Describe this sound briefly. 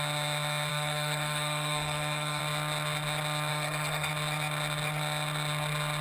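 Electric motor and propeller of a Multiplex Xeno RC plane in flight, heard from a camera mounted on the airframe.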